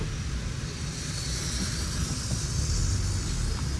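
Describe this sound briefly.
Car driving on wet city streets, heard from inside the cabin: a steady low engine and road rumble.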